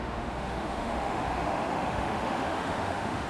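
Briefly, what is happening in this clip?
Ocean surf washing onto a beach.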